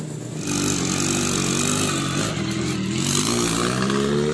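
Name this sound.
motorcycle engine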